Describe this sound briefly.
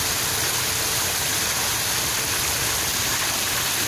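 Backyard pond waterfall splashing steadily as water cascades over stacked boulders and runs down a rocky stream.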